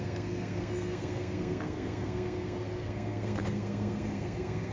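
Steady low hum of city traffic and machinery, with a faint tick about three and a half seconds in.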